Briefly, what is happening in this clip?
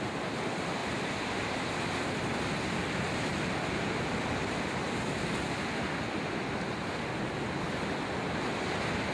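Ocean surf: a steady rush of small waves breaking and washing in, swelling a little as individual waves break.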